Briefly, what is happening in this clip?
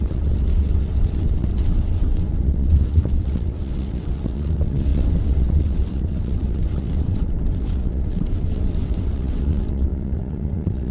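A car driving on a wet road in light rain, heard from inside the cabin: a steady low road rumble with tyre and rain hiss.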